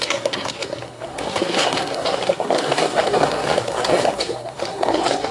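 Wooden toy train, a hand-pushed engine and a string of freight cars, rolling along wooden track: a steady rattling rumble of wooden wheels with small clicks at the track joints, cutting off at the end.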